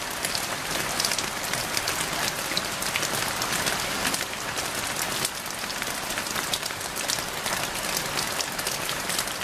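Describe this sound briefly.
Steady heavy rain: a dense, even hiss of countless drops.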